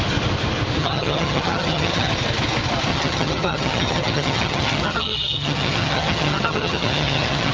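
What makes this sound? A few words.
traffic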